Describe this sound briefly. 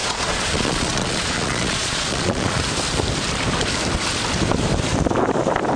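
Wind buffeting the microphone over the rush and splash of choppy water against the hull of a small sailboat sailing fast.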